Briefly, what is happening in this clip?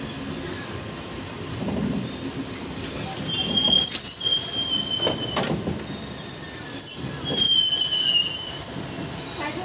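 Indian Railways passenger train running along a station platform.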